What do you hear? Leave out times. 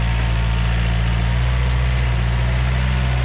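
Yanmar EF514T tractor's 51-horsepower diesel engine running steadily.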